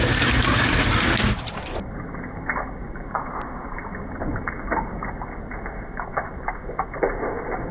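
Meltwater trickling and dripping off ice onto rock. About one and a half seconds in, the sound suddenly turns quieter and muffled, and the run of water breaks into separate, slowed-down drips, as slow-motion playback begins.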